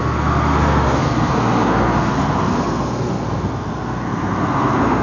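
Road traffic passing on a busy highway: a steady rush of tyre and engine noise that swells as vehicles go by, about a second in and again near the end.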